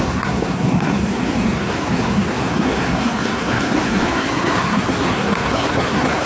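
Steady rushing noise of running water, with a few faint clicks.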